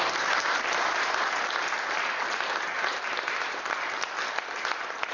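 Audience applauding, a dense patter of many hands clapping.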